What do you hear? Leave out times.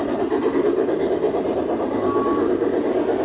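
Garden-railway model freight train of boxcars rolling along the track: a steady, dense clatter of wheels on the rails.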